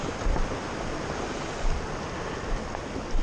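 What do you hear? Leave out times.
Steady rush of a shallow, rocky stream running over stones, with a few scattered sharp clicks and knocks.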